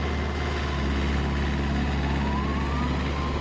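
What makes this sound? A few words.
tractor engine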